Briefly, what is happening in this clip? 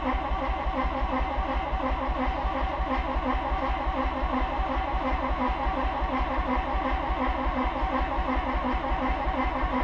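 Starter cranking a 1985 Mazda RX-7's fuel-injected 13B rotary engine in a steady, even rhythm without catching, the accelerator floored and the injection connector pulled: the unflooding procedure for an engine the owner suspects is flooded.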